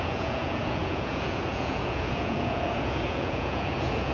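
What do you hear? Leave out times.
Steady, loud mixed background din with no distinct event.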